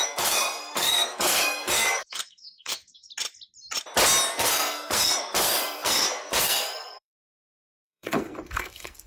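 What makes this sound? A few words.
gunshot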